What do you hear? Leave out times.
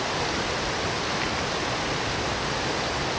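Steady rushing of flowing stream water, an even hiss with no break.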